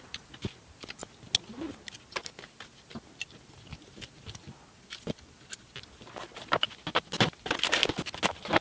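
Scattered small clicks and taps of a screwdriver and metal alternator parts being handled on a workbench during reassembly. Near the end the taps come thicker and louder, with a crinkling as a padded paper envelope is handled.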